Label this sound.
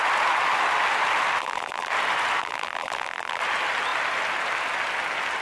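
applause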